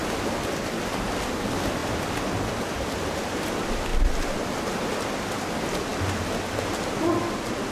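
Water splashing and churning as water polo players swim and tussle in the pool, a steady wash of noise with a low thump about three and a half seconds in.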